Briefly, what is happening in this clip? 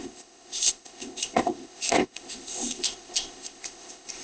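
Scattered sharp clicks and rustles from handling paper templates and wooden handle pieces.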